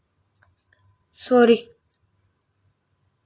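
A few faint clicks from typing on a smartphone's on-screen keyboard, with one short spoken word about one and a half seconds in.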